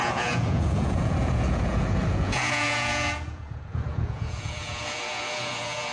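Scania V8 truck engine running as the truck pulls away, then a truck air horn sounds: a short blast about two seconds in, and a longer steady blast from about three and a half seconds in.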